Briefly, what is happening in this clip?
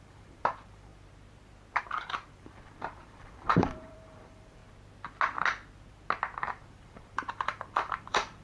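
Irregular series of sharp plastic clicks and knocks from a TV remote being handled and its batteries taken out and put back. Two heavier knocks stand out.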